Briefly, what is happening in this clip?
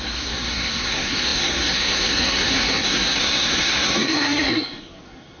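A rushing hiss from a film soundtrack that swells steadily louder.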